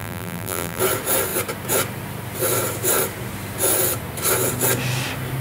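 Graphite pencil sketching on sketchbook paper: a dozen or so short, scratchy strokes at an uneven pace.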